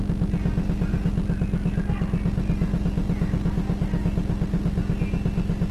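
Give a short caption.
A steady, loud machine hum with a fast, even flutter underneath, unchanged throughout, with faint scattered high chirps above it.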